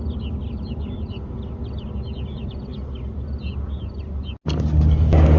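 Small birds chirping in a quick run of short high notes over a steady low rumble. About four seconds in, the sound cuts out briefly, and then a louder, steady low motor hum begins.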